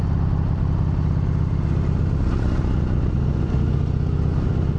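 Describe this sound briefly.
Harley-Davidson Sportster V-twin motorcycle engine under way.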